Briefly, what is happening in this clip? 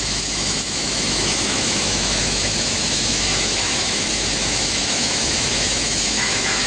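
Automatic pipe-and-flange welding machine's welding arc hissing and crackling steadily as a flange is welded onto a pipe, over a steady low hum.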